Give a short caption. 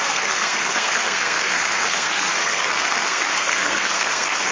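Audience applauding, a dense and steady clapping.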